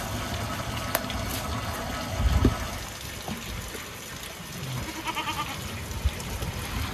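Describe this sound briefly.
Steady trickle of running water throughout.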